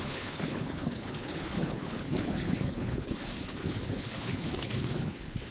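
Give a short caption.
Off-road dirt bike's engine running as the bike works along a steep, rough forest trail, its sound rising and falling, with wind noise buffeting the helmet-mounted microphone and a few knocks from the bike over the ground.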